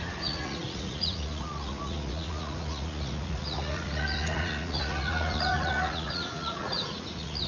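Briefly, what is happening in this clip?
Domestic chickens clucking and calling.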